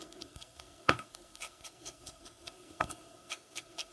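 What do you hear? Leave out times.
Foam ink blending tool dabbed over and over on an ink pad and against the edge of a card.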